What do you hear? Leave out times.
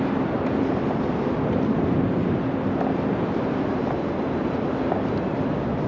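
Steady open-air city ambience.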